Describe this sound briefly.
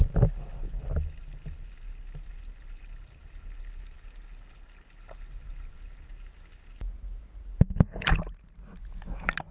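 Muffled underwater rumble picked up by a submerged camera.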